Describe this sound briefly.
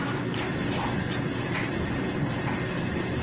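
Small plastic construction-toy pieces clicking and rattling as they are handled and pushed together, a scatter of short light clicks over a steady background noise.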